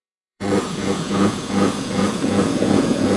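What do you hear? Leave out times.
Silvercrest Monsieur Cuisine food processor running in steam mode at stirring speed 1.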